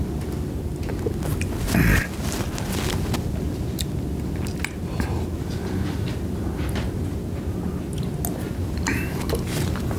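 Paper wrappers and napkins being handled and crinkled at a table, giving scattered clicks and crackles over a steady low room rumble; one short loud burst about two seconds in stands out above the rest.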